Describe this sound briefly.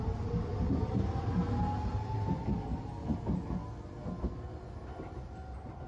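Hiroshima Electric Railway 3800-series articulated tram pulling away: its motor whine rises steadily in pitch as it gathers speed, and its wheels clack over the rail joints. The sound fades as the tram moves off.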